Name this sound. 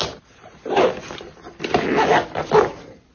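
zipper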